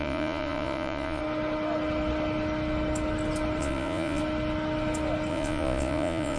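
Steady machine hum with a strong low tone and a fainter one an octave above it, over a haze of noise, with a few faint ticks in the second half.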